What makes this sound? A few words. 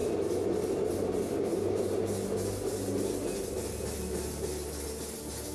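steam locomotive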